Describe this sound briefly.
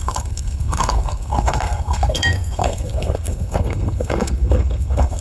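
Close-miked biting and chewing of a crumbly white chunk topped with soft grey paste.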